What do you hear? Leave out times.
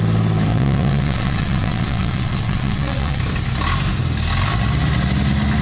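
Rock buggy's engine idling.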